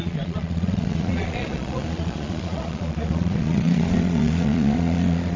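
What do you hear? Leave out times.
Busy street ambience: small motorbike engines running and passing, with the voices of people nearby mixed in.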